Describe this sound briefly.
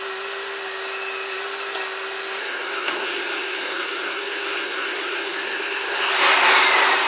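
Six-times sped-up trackside sound of passing JR commuter electric trains.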